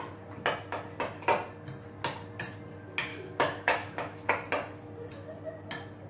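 A spoon clinking against a glass bowl while stirring a mixture, with sharp, ringing clinks about three a second that grow a little softer near the end.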